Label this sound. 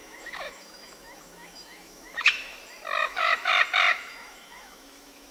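birds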